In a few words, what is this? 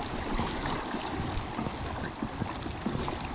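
water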